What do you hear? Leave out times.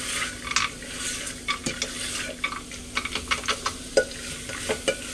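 Macaroni being stir-fried in spice masala in an aluminium pressure cooker: a spatula scrapes and knocks irregularly against the pot over a faint sizzle.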